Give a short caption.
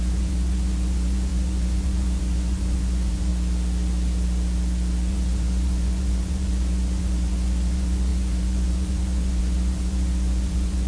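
Steady electrical mains hum with hiss from the sound system's microphone and recording chain, unchanging throughout.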